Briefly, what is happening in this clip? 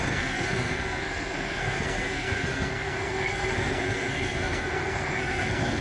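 Passenger train rolling past, a continuous rumble with a faint steady whine.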